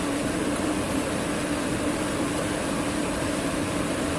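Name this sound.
mechanical hum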